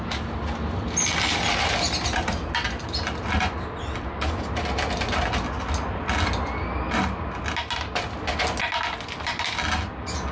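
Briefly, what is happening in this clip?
Small stones clattering as they are scooped with a plastic cup and poured onto the soil of a small terracotta pot as a top dressing: a run of light clicks and rattles.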